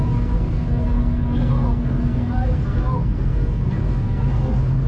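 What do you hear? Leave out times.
Busy street-market ambience: a loud, steady low rumble of vehicles with scattered voices from the crowd.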